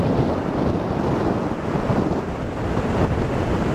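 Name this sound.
wind noise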